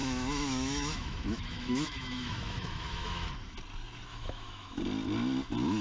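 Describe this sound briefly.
Husqvarna enduro motorcycle engine under hard riding, revving up and down with the throttle.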